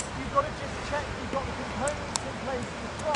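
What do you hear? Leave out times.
A faint, indistinct voice in the distance, with a few sharp clicks now and then.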